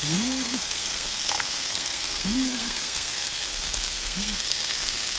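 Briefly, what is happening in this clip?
Slices of beef sizzling on a small griddle over a camping stove, a steady frying hiss.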